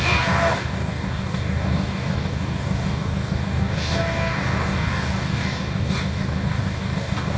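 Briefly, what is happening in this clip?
Water buffalo bawling as it is forced up into a truck.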